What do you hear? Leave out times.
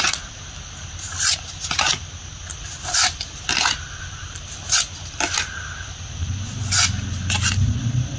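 Pokémon trading cards slid and flicked against one another by hand as each card is moved from the front of the stack to the back.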